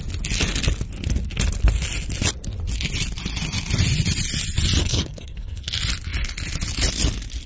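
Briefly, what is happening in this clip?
Pills being pushed out of plastic blister packs through the foil backing: an irregular run of sharp crackles, pops and tearing foil.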